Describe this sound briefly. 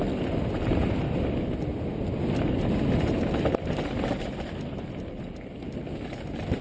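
Mountain bike descending fast over a rough gravel and dirt trail, heard from a GoPro riding along: a continuous rumble and rattle of tyres on loose stones and the bike shaking. A few sharp knocks stand out from hits on the trail.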